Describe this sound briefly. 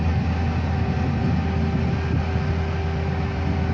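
Engine of a small floating pontoon dredge running at a steady speed: a constant low drone with a steady hum over it.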